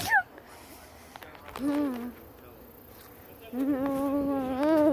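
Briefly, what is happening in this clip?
A person's wordless vocal sounds: a few short squeaky calls.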